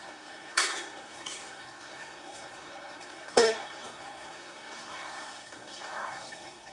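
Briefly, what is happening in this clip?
A cooking pot of chicken stock heating on the stove with a low steady hiss.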